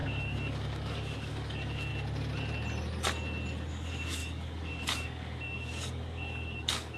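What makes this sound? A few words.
dumper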